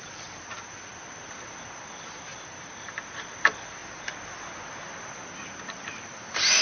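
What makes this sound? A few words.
cordless drill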